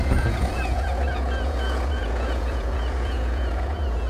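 Birds chirping: many short, quick chirps, over a steady low hum.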